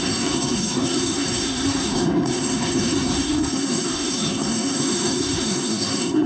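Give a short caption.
Bench grinder running while a blade for a woodturning tool is held against its wheel: a steady high grinding hiss over the grinder motor's hum.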